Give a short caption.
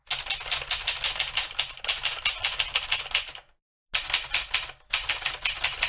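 Manual typewriter typing in quick runs of sharp key strikes, with short pauses between runs.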